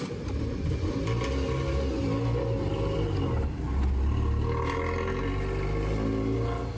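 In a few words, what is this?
car engine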